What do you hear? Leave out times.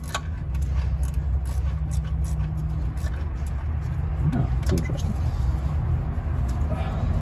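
Irregular light metallic clicks and taps of hand tools on fasteners as screws are snugged down on the engine, over a steady low hum.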